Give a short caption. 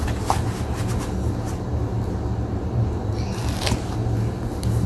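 Kinetic sand being packed by hand into a plastic ball mold and crumbling in a plastic tray: soft grainy scraping and rustling with a few light clicks, over a steady low hum.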